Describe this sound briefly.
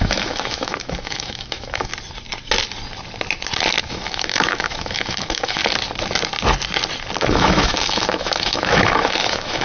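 Blocks of gym chalk crushed and crumbled by hand.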